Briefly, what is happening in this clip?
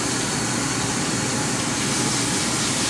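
Water running steadily from a salon shampoo-bowl sprayer as hair is rinsed, a constant hissing spray.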